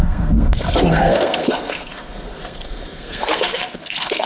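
Water splashing and sloshing in short bursts, after a low rumble that stops about a second in.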